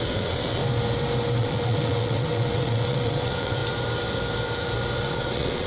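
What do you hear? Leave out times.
Steady hum of a leather-working machine's electric motor running while leather strips are fed through it.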